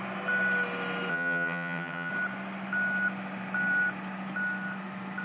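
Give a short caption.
Komatsu 6-tonne rubber-tracked dumper running on hi-rail wheels.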